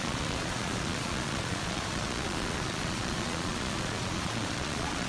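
A 24-metre indoor wall waterfall, water pouring continuously down its face in a steady, even rush.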